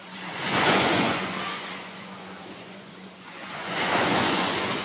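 Small waves breaking on the shore twice, once about a second in and again about four seconds in, each swelling up and washing back. A faint steady hum runs underneath.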